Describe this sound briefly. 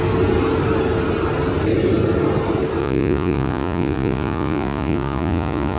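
Heavy diesel machinery running steadily.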